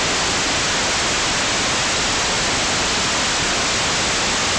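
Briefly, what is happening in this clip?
Loud, steady static hiss from an analog FPV video link's audio channel, unchanging throughout, with no engine or other sound audible over it.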